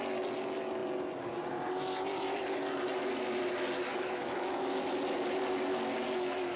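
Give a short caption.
Stock race cars' engines running in a pack around an oval track.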